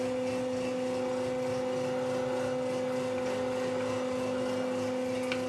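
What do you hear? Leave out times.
Electric valve-seat cutting tool running with a steady hum as it cuts a valve seat in a Chrysler 440 big-block cylinder head.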